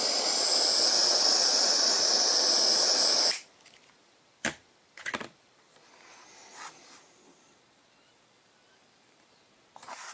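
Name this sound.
gas torch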